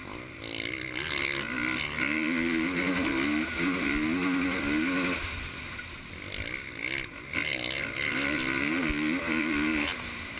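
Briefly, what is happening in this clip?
450-class motocross bike's engine heard from a camera mounted on the bike, revving up in repeated rising surges and dropping between them as the rider accelerates, shifts and rolls off through the corners.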